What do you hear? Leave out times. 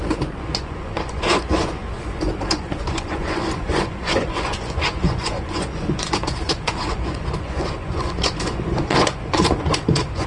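Thin wooden jigsaw puzzle pieces clicking and clattering on a hard tabletop as hands slide, flip and sort them, a steady run of light irregular taps.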